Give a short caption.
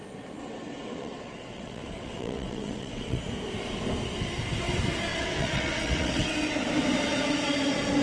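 Thameslink Class 700 electric multiple unit approaching and running in along the platform, its wheels rumbling on the rails and growing louder.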